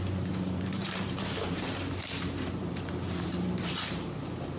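Paper US banknotes being handled and counted by hand: several brief crisp rustles and flicks of the bills, over a low steady hum.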